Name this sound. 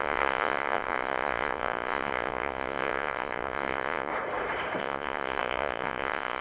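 audience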